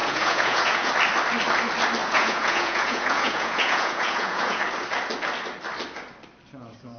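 Audience applauding, a dense patter of clapping that dies away about five and a half seconds in; a few voices follow near the end.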